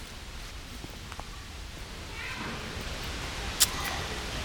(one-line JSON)
{"title": "Bürknerstr., Neukölln, Berlin - walking, wind high above in tree crowns", "date": "2015-09-05 16:03:00", "description": "Sonopoetic paths Berlin", "latitude": "52.49", "longitude": "13.43", "altitude": "48", "timezone": "Europe/Berlin"}